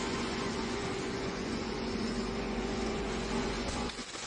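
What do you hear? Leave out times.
Robotic MIG welding of a steel frame.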